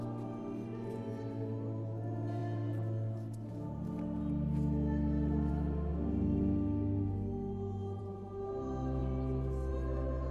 Tours, France - Mass in the cathedral
The afternoon mass in the Saint-Gatien cathedral. It's only the beginning of the mass as it's quite soporific.